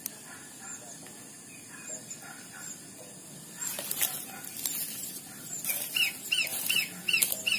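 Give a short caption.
Planduk semak (cingcoang) bird calls.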